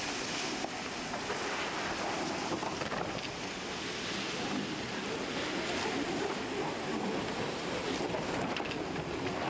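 Loud, steady rush of water and wind aboard the racing maxi trimaran Groupama 3 under sail, deepest in the low range.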